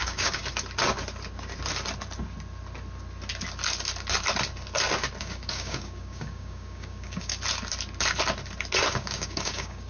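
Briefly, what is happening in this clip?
Foil wrappers of trading-card packs crinkling in the hands in irregular bursts as the packs are handled.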